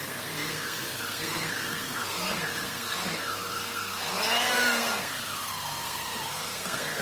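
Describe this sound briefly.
Numatic Henry HVR200 cylinder vacuum cleaner with its 620 W single-speed motor running while an Airobrush turbo head is pushed over carpet.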